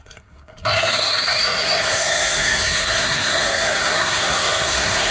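Angle grinder with a thin cutting disc starts suddenly about half a second in and runs steadily, cutting into the steel of a car's drivetrain.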